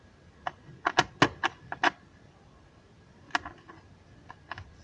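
Sharp plastic clicks and clacks as a USB pen drive is pushed into the slot of a small MP3 player module and the module is handled. A quick cluster of clicks comes about half a second in, then a few scattered single clicks.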